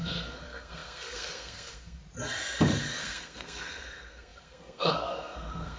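A man breathing heavily and gasping through clenched teeth in pain, a few ragged breaths with the loudest about two and a half seconds in.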